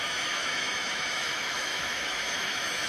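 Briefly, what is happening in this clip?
Express Cat. No. 4600 hot air gun running steadily, blowing hot air onto a heat-shrink sleeve, with a continuous hiss from its fan and airflow.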